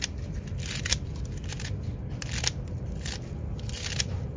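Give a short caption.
Scissors snipping through old cabbage leaves.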